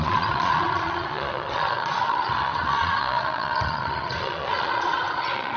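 A basketball dribbled on a hardwood gym floor, a few thuds echoing in a large hall, over the steady murmur of spectators' chatter.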